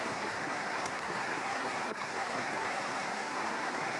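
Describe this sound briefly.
Mountain river swollen by heavy rain, its high water rushing in a loud, steady, unbroken noise.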